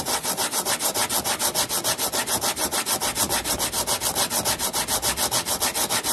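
Two-way file rubbed rapidly back and forth along the ends of extra-hard Gold EVO fret wire, flush-filing the fret ends level with the fretboard edge. Even rasping strokes, several a second, that stop just before the end.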